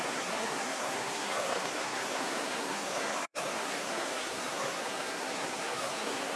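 River rapids rushing below, a steady even whitewater roar. The sound cuts out for an instant a little before halfway.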